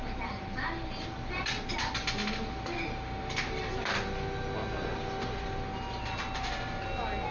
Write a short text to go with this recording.
walking in the street, Convenience stores, Zoom H4n+ Soundman OKM II